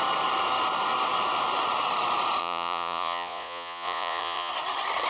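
Brushless electric motor and gear drive of a ZD Racing Pirates 2 RC truck whining at speed over a rough tyre-noise hiss, the pitch swelling and easing with the throttle. A little past halfway the whine drops and quietens briefly as it slows, then winds back up.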